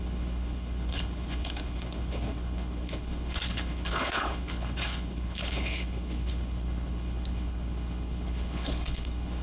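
Clear plastic carrier sheet of iron-on vinyl being peeled off by hand, giving short scattered crinkles and rustles, the loudest about four seconds in, over a steady low hum.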